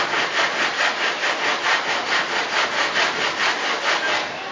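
Coarse 50-grit sandpaper on an aluminum sanding block rubbed briskly back and forth over a primed fiberglass part, about four or five strokes a second, stopping near the end.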